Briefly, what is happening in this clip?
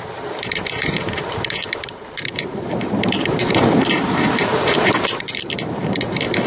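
Bicycle rattling as it rolls over a rough, worn road. Sharp irregular clicks and jingles from loose parts sit over a steady low rumble of the tyres.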